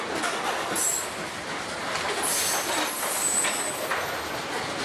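Freight train's covered hopper cars rolling past close by: a steady rumble and rattle of steel wheels on the rails, with a high metallic squeal about a second in and again for a second or so around the middle.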